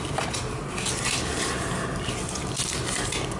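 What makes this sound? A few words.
plastic wrapper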